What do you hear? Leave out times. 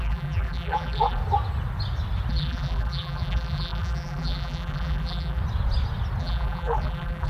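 Birds chirping busily, many short, high, falling notes, with a few brief lower calls, over a steady low rumble.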